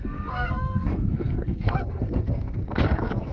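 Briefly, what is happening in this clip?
Canada geese honking: a rapid series of short, overlapping honks over a low wind rumble on the microphone.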